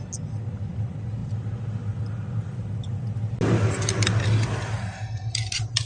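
Aluminium antenna tubes clinking and rattling in the hands as they are handled, with clusters of small metallic clicks a little past halfway and again near the end, over a steady low hum.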